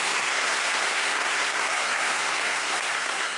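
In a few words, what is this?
audience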